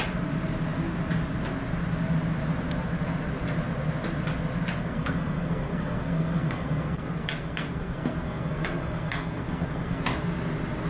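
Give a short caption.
Kitchen work over a steady low machine hum: scattered clicks, knocks and clatter of utensils and dishes being handled.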